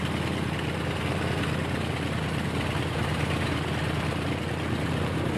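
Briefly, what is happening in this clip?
Aircraft engine sound running steadily at one speed, the engine run of a scale model Grumman Tracker with its propeller turning.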